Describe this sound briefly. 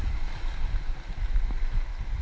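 Wind buffeting the microphone in gusts over the steady rush of river water around a kayak, with a few sharp knocks or splashes.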